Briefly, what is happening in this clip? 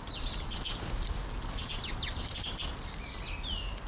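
A flock of house sparrows chirping busily, many short overlapping chirps with a few louder spells, along with wing flutters as birds fly in and out.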